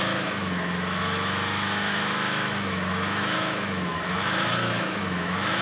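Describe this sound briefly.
A 2013 Nissan Navara D40's 2.5-litre four-cylinder turbo-diesel running, heard from inside the cab.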